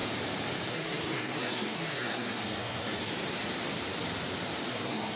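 Steady rush of a stream running over small rapids, an even hiss-like noise with no change in level.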